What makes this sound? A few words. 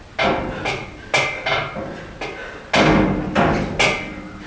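pull-up bar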